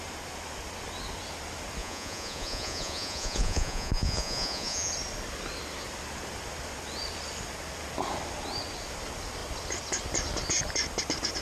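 Small birds chirping in short, scattered calls over a quiet outdoor background. A burst of loud low thumps comes about four seconds in, and a run of sharp clicks and rustles near the end.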